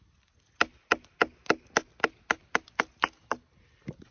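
A hammer strikes the spine of a knife set into a piece of resinous pine fatwood, splitting it into small sticks: about eleven sharp, quick strikes, roughly four a second, then two softer thuds near the end.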